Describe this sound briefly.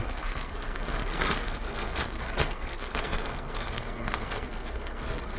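Clear plastic bag holding model-kit sprues crinkling as it is handled, with irregular sharp crackles throughout.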